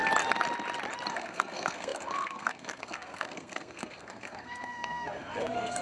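Children's choir singing: a few held notes carry on quietly through the middle, then the full choir comes back in together near the end.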